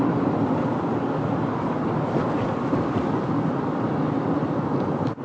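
Steady road noise inside a moving car's cabin, a low even rumble and hiss of the car driving at speed. It cuts out for an instant near the end.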